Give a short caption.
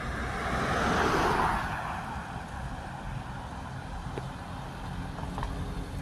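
Road traffic driving past.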